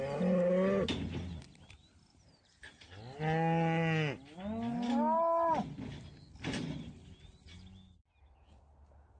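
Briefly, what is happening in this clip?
Cattle mooing over and over.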